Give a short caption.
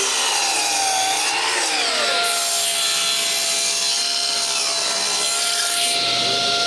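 Table saw ripping a wooden board into strips: a steady motor and blade whine under the hiss of the cut.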